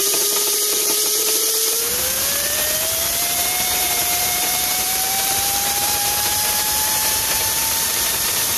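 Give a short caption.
Compressed air blasting steadily on two meshed MDF wooden gears, after a few short opening bursts.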